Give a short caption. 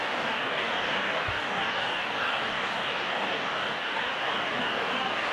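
Shallow, rocky river rushing steadily over stones in riffles.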